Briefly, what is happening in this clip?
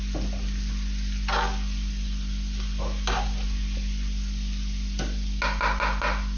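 Metal spoon stirring sautéed carrot slices in a frying pan and scooping them into a ceramic bowl, over a low sizzle from the pan. A few soft scrapes.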